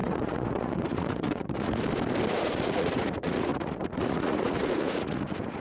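Wind buffeting the microphone on a moving motorcycle, a loud, uneven rush that swells and eases, hissing higher around the middle.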